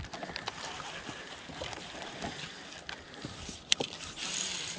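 Handling sounds of a baitcasting rod and reel: scattered small clicks and taps, a sharp click about four seconds in, and a short hiss just after.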